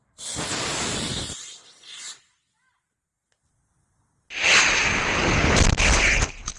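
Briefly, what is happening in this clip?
C6-5 model rocket motor firing.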